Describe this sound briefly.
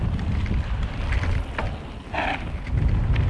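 Wind buffeting a helmet-mounted microphone and the rumble of mountain bike tyres on a gravel forest trail, with scattered rattling clicks from the bike.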